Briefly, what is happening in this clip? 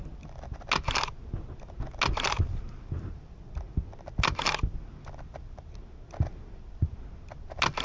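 Nikon D4s DSLR shutter firing.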